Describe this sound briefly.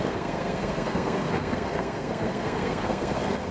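Steady rush of wind and engine noise from a motorcycle on the move.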